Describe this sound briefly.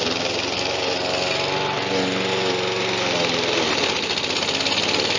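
Stihl RM4 RTP petrol mulching lawn mower running and cutting through long, thick grass.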